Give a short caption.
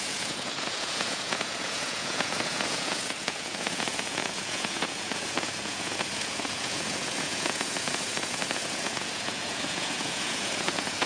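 BP30S Glow Party handheld pyrotechnic sparkler stick burning: a steady hiss of spraying sparks laced with dense, fine crackling.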